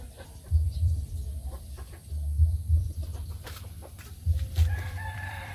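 Chickens clucking, then one long, drawn-out call from about four and a half seconds in. Low thumps recur every second or two.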